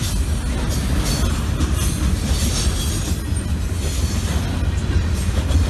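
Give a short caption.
Freight train of boxcars, tank cars and covered hopper cars rolling past close by: a loud, steady rumble of steel wheels on the rails with frequent clacks and knocks.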